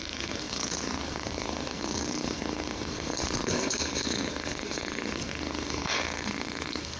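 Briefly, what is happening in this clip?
Exotic shorthair kitten purring while being stroked.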